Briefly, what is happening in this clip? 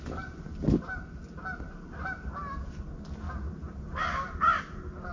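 A flock of geese honking over and over.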